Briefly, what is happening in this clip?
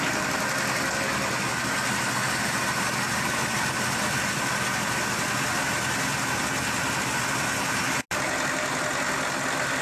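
Stationary engine running steadily, belt-driving a flour mill (atta chakki) as it grinds grain; a continuous mechanical drone with a knocking beat.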